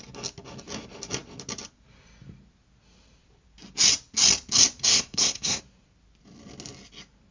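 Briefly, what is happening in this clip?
Metal nib of a dip pen scratching across paper in Indian ink, in quick strokes. The strokes come in about six short bursts of several strokes each, with quiet pauses between.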